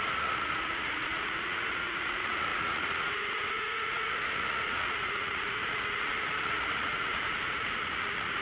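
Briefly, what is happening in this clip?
Onboard sound of a 600 cc racing sport bike at speed.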